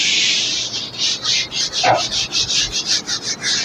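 Felt whiteboard eraser wiping across a whiteboard: one long swipe, then quick back-and-forth rubbing strokes, about five a second.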